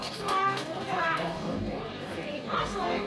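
Chatter: several people talking over one another, some voices high-pitched.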